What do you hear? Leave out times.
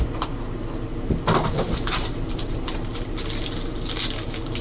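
Hands opening a box of Panini Preferred trading cards: scattered taps and scrapes of cardboard and packaging.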